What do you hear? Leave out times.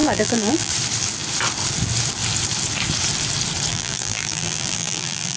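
Chopped shallots and curry leaves sizzling in hot oil in a stainless steel pan, with ground tomato purée just added.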